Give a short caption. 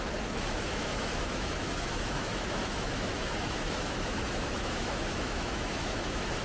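Steady rush of falling water from Ryuzu Waterfall, a cascade on the Yukawa River.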